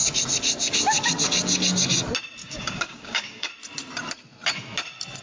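Steak knife rasped rapidly back and forth against a fork, a fast metal scraping for about two and a half seconds, then separate sharp metal clicks and taps as the knife and fork keep working.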